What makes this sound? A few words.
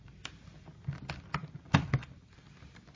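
plastic packaging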